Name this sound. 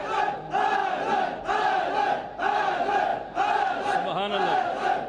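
crowd chanting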